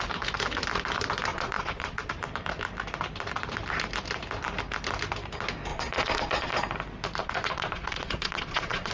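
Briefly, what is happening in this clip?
Pet rats gnawing raw dry pasta: a rapid, continuous patter of crisp crunching clicks.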